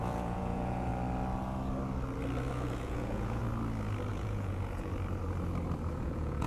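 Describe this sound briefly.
BMW R1200 GS Adventure's boxer-twin engine under way, its pitch climbing as the bike accelerates and dropping back at each change, several times over, with steady road and wind noise beneath.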